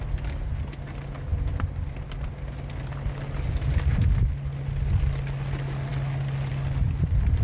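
Rain falling with scattered sharp raindrop ticks, while wind buffets the microphone in uneven low rumbles. A steady low hum comes in under it about halfway through.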